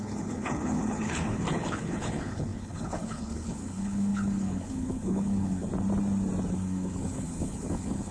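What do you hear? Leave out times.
Caterpillar 950 wheel loader's diesel engine running loud under load as the bucket is driven into a pile of dirt.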